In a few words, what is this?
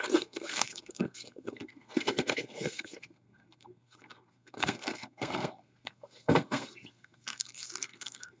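card pack wrapper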